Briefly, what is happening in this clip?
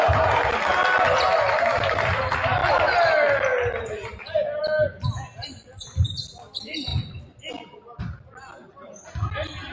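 Basketball bouncing on a hardwood gym floor during play, many short thuds throughout.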